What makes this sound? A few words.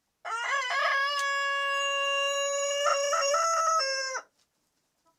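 rooster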